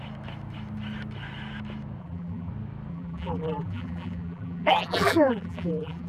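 A woman sneezes once, loudly, about five seconds in, a sudden burst trailing into a falling voiced tail. A short vocal sound comes just before it, and a steady low hum runs underneath.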